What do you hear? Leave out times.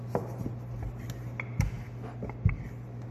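Wooden rolling pin rolling and knocking on a plastic cutting board as dough is rolled out and pressed flat by hand: irregular taps and clacks, over a steady low hum.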